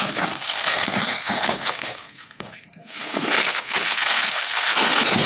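A clear plastic packaging bag holding a brake caliper guide-pin kit crinkles and tears as it is opened by hand. The handling pauses briefly in the middle, then resumes and ends in one sharp snap.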